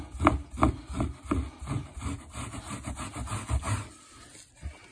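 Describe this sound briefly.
Gloved hand scrubbing a microfiber rag back and forth over carpet pile, working solvent-softened paint out of the fibers.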